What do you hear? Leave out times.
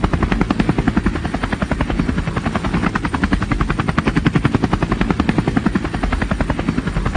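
Light helicopter in flight, heard from inside the cabin: steady engine and rotor noise with a fast, even chop of the rotor blades.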